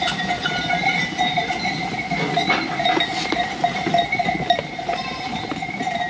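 A flock of sheep feeding at hay racks in a barn, with scattered short knocks and clicks over a steady hum.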